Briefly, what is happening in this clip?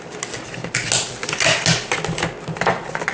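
Stiff cardstock being handled, turned over and pressed down on a tabletop.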